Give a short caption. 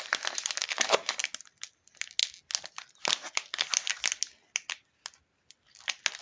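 Crinkly plastic wrapper of a Britannia Treat Jim Jam biscuit pack crackling and being torn open as it is handled.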